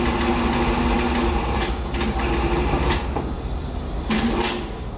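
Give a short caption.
Steady industrial machinery hum over a low rumble, coming and going in two stretches, with a few sharp metal knocks as the steel tensiometer head is lowered by chain onto its frame and the wire rope.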